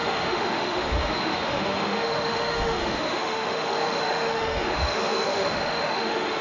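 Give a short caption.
Bissell CleanView Swivel Pet upright vacuum running steadily: a high motor whine over the rush of airflow, with irregular low thumps now and then.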